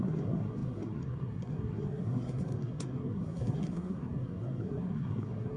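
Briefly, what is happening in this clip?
A car driving steadily along an expressway: a continuous low rumble of tyre and engine noise, with a few faint brief ticks.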